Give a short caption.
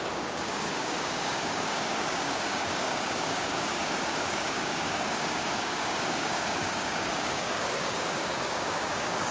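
Steady rushing of a fast river current pouring over shallow rapids, rain-swollen and running high.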